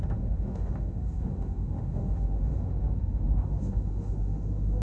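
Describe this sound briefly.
Car driving at low speed, its engine and tyre rumble heard from inside the cabin as a steady low drone.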